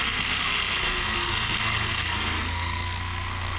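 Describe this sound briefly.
Motorcycle engine running steadily under way, heard from a camera mounted on the bike, with heavy wind noise over the microphone.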